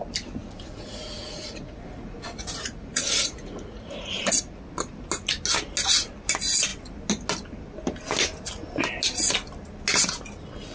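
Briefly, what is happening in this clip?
Forks and spoons clicking and scraping against dinner plates, with chewing.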